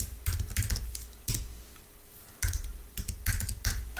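Typing on a computer keyboard: quick runs of key clicks with a pause of about a second in the middle.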